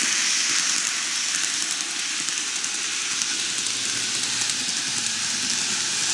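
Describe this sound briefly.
N-gauge model electric trains running on plastic-based track: a steady rolling rush of wheels on rail with a low motor hum.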